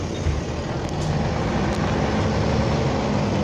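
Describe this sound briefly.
1985 Mercedes-Benz O305 city bus heard from inside, its OM407 six-cylinder diesel running.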